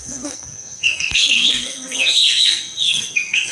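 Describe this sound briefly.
Young chickens peeping: short, high chirps in several clusters with quiet gaps between.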